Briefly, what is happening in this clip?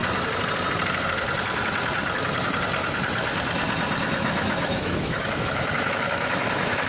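Steady machine hum at a steel spillway flap gate during its operation, mixed with water splashing as it spills over the ends of the gate leaf.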